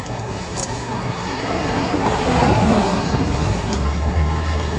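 A motor vehicle growing louder as it approaches, a rising rush with a low steady engine hum coming in about four seconds in.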